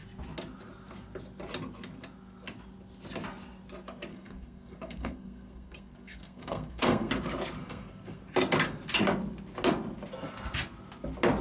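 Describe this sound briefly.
Scattered clicks, knocks and short clattering rattles of hands working at a clothes dryer's timer/selector switch in its control console, pulling the wire connectors off the old switch. A faint steady hum runs underneath.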